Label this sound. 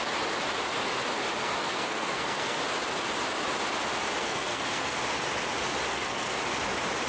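water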